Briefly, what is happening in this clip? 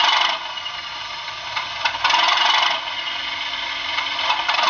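Sound-fitted OO gauge Class 37 model: an ESU LokSound V4 decoder plays a South West Digital recording of the English Electric 12CSVT diesel idling, through the model's small speaker. It is thin.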